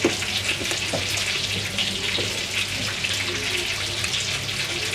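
Meatballs frying in a pan: a steady crackling sizzle with scattered small pops.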